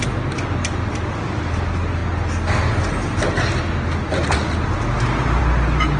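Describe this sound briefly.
Clicks and knocks of a metal lever tool being worked against wooden glass crates, over a steady low rumble.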